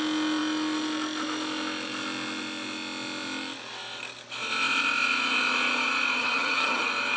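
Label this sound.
wood lathe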